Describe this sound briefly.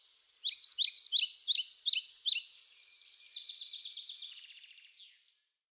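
A songbird singing.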